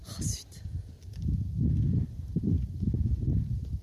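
Horse trotting on arena sand: muffled, irregular low thuds of hooves with some rumble, and a short hiss about half a second in.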